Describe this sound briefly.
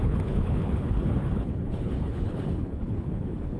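Storm-force wind buffeting the microphone in a steady low rumble, with the wash of heavy surf breaking on rocks beneath it.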